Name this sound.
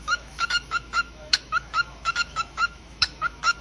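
parrot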